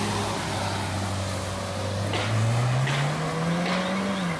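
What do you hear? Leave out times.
Ferrari 458's 4.5-litre V8 running as the car moves off.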